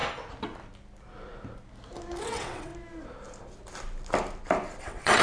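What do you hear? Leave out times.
Knife and fork clinking and knocking on a wooden cutting board while a roast chicken is carved, in a few separate knocks and scrapes.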